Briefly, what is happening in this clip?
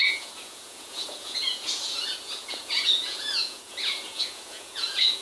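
Small birds chirping faintly: many short, high calls scattered throughout, some of them quick falling whistles.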